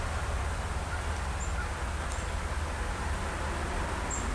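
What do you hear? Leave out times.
Outdoor garden ambience: a steady low rumble with a few faint, short, high-pitched chirps from a small bird.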